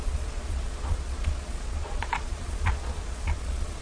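A handful of sharp computer mouse clicks, scattered and unevenly spaced, the loudest about two seconds in, over a steady low hum.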